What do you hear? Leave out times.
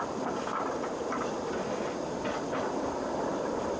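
Wheels of a 7.5-inch gauge ride-on miniature train rolling along the track: a steady rumble with clickety-clack clicks at the rail joints, coming in irregular runs. The rails are welded but not across the top of the joints, so each joint still clicks like jointed track.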